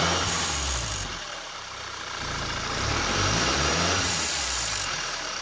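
Turbocharged 2.0T four-cylinder engine revved up from idle twice, with the wastegate rattle: a loose rattle from the turbo's wastegate actuator rod separating from its arm.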